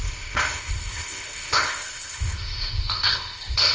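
Spatula stirring and scraping chicken and cabbage in a wok as it sizzles, with several sharp clacks of the spatula on the pan. The sizzle dies down a little past halfway.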